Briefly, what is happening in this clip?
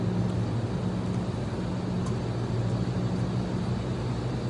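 Steady cabin noise of a private jet: a constant rush with a low hum underneath.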